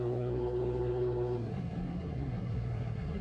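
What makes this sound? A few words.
scooter engine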